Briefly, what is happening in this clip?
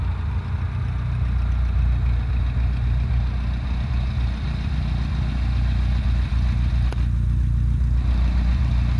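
Cessna 172 Skyhawk's piston engine and propeller running at low taxi power, a steady low drone.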